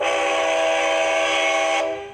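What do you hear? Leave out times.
HO scale diesel model's LokSound DCC sound decoder playing through an ESU 50348 passive-radiator speaker.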